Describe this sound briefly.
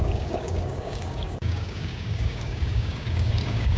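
Garden pond water trickling and pouring steadily, under the low rumble of a G-scale LGB model train running along the track.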